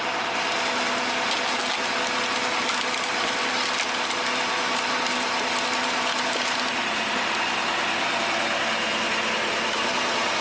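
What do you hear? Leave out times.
Engine of a firewood processing machine running steadily.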